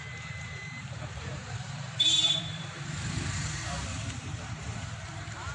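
Low murmur of a gathered crowd over a steady low rumble. About two seconds in comes one short, loud, high-pitched toot of a vehicle horn.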